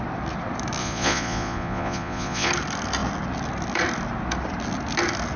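Hollow plastic toy balls clattering and clicking against the hard plastic tray of a ball-ramp toy as they are picked out one by one: four short rattling bursts, about a second and a half apart.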